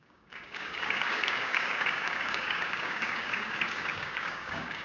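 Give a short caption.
Audience applauding in a hall.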